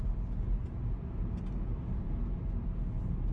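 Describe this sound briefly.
Car driving: steady engine and tyre rumble, with a few faint clicks scattered through it.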